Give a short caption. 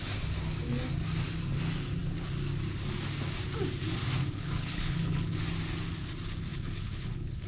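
Flour being shaken through a wooden-rimmed sieve and poured in from a plastic bag: a rustling hiss over a steady low hum.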